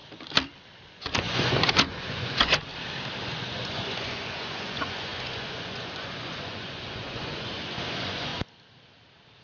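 Street traffic noise from passing vehicles, a jeepney and motorcycles among them. A few sharp knocks come about a half to two and a half seconds in. A steady traffic rumble follows and cuts off abruptly near the end.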